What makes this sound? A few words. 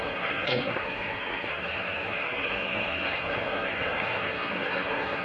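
street traffic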